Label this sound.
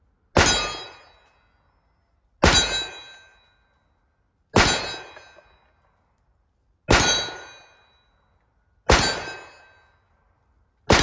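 pistol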